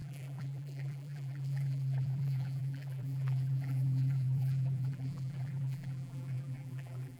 Cows walking eating in waterlogged field, Lübbenau, Germany - Cows walking and eating in a waterlogged field, a plane almost resonates.
A herd of light brown cows in a wet waterlogged field, squelching as they walked and ate. Two walkers were filming, murmuring occasionally. It is windy in the trees behinf me. A very small plane drones above, almost resonating in the landscape.
Brandenburg, Deutschland